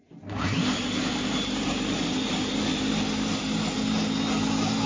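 Monsieur Cuisine Connect food processor starting up about half a second in and running steadily at speed 8, its motor and blade whirring as they blend pineapple, ice cubes and coconut milk.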